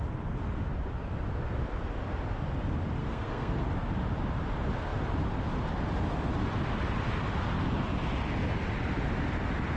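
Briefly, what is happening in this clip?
Steady low rumble of a car driving in traffic.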